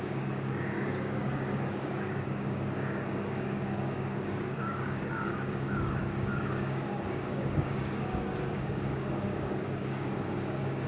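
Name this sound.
oven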